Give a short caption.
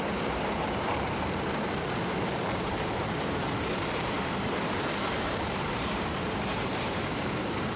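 A train at a station platform: a steady, loud running noise.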